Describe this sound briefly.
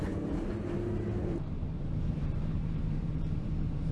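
Bus engine and transmission running under way, heard from inside the passenger cabin; the whine climbs slowly as the bus pulls away and drops suddenly at each gear change.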